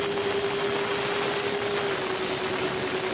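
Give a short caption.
Electric ducted fans of a radio-controlled model F-14 jet whining steadily in flight, heard from on board with air rushing past.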